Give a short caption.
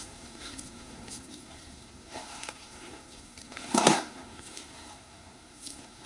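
Hands pressing and patting wet mud into shape around a bottle: irregular crackling, crunching and squishing handling noises with scattered sharp clicks and a few louder bursts.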